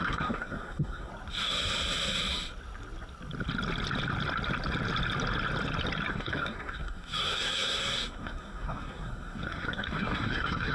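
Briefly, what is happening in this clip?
Scuba diver breathing through a regulator underwater.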